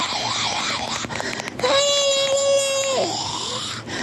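A person's voice wailing: a wavering, undulating cry, then about two seconds in a long, high, steady wail that breaks and slides down in pitch.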